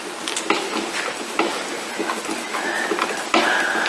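Hand screwdriver driving a self-tapping screw through a metal snorkel bracket into a pickup's body panel: faint scattered ticks and clicks, with one sharper click about three and a half seconds in.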